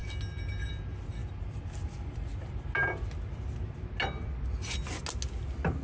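Screwdriver clinking against the steel hub of a semi truck wheel end: a handful of sharp metal clinks, each with a brief ring, starting about halfway through and coming closer together near the end.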